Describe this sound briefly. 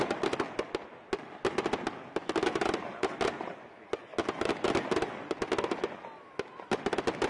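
Pellicani Fireworks aerial display.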